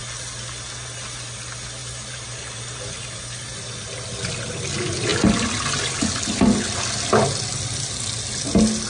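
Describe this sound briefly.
Kitchen tap running into a sink while potatoes and carrots are washed by hand.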